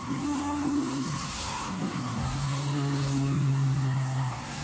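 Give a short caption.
Drift cars sliding on a wet track.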